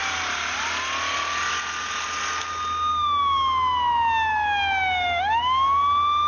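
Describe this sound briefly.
Wailing siren.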